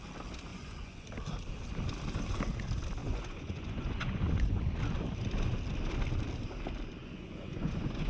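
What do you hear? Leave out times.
Mountain bike descending a dirt trail at speed: wind rushing over the camera microphone, tyres rolling over dirt and loose rock, and frequent clattering knocks from the bike over bumps.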